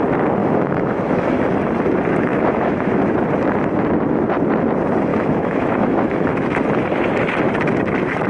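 Steady wind rushing over a helmet camera's microphone as a mountain bike rolls downhill, with the tyres crunching over gravel and rocks and the bike rattling in a stream of small clicks, busier in the second half.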